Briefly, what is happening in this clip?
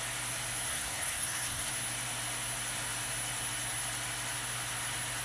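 Large radio-controlled EC135 scale model helicopter in flight, heard from a camera mounted on its body.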